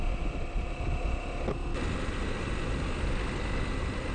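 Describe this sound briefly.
Motorcycle accelerating up through the gears: the engine pitch climbs in about three rising steps.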